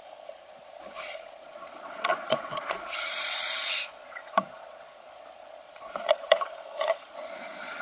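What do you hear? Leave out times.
A scuba diver breathing underwater through a regulator.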